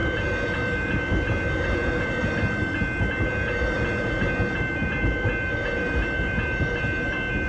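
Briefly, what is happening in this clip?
Level crossing warning bells ring steadily and repetitively while a Metro X'Trapolis electric multiple-unit train approaches.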